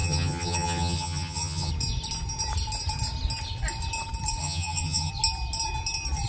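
Bells on a herd of goats jingling and ringing steadily as the animals move about, over a steady low rumble.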